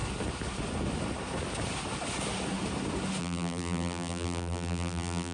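Passenger train running steadily at speed, heard from on board: a continuous rumble of wheels on track with a steady low hum, and wind rushing over the microphone.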